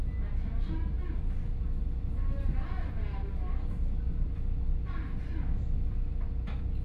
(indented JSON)
{
  "title": "Wuri District, Taichung - Local Express",
  "date": "2013-10-08 11:44:00",
  "description": "from Taichung Station to Wuri Station, Zoom H4n+ Soundman OKM II",
  "latitude": "24.11",
  "longitude": "120.64",
  "altitude": "37",
  "timezone": "Asia/Taipei"
}